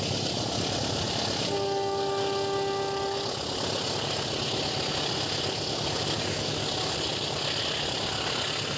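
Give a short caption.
KAI CC 201 diesel-electric locomotive pulling a passenger train away from the station under power.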